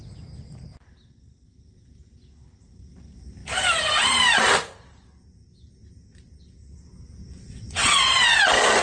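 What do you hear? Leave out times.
DeWalt cordless circular saw running and cutting 2x4 lumber.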